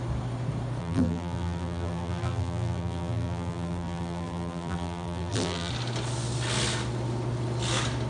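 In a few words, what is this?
electric motor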